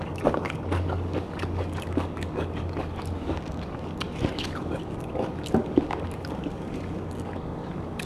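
Close-miked chewing and biting as a person eats roast lamb off the bone, with many scattered short mouth clicks.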